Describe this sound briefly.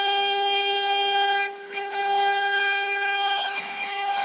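Spindle motors of a six-head cylinder CNC router running, giving a loud, steady high whine with many overtones over a noisy hash.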